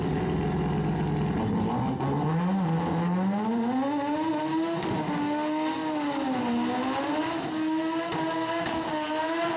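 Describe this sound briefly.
Turbocharged 13B rotary engine of a drag-racing Mk1 Ford Escort revving up and down over and over.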